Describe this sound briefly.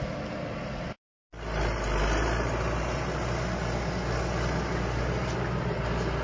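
Farm tractor's diesel engine running steadily under load as it pulls a ripper through dry ground.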